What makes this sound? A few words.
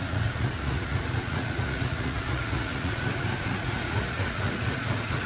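car engine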